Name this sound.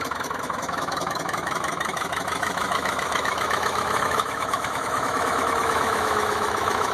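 bulldozer engine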